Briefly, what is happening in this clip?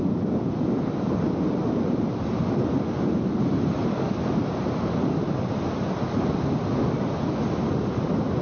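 Steady rush of white water tumbling through shallow river rapids.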